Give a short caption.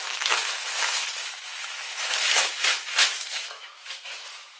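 Clear plastic bag crinkling and rustling as a T-shirt is pulled out of it.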